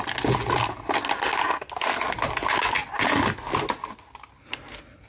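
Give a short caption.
Cardboard-and-plastic blister pack of a Hot Wheels die-cast car being handled and opened by gloved hands: irregular crackling, rustling and clicking of the card and stiff plastic.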